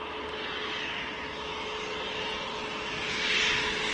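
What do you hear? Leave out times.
Gulfstream G650 business jet landing, passing low overhead with its two Rolls-Royce BR725 turbofans.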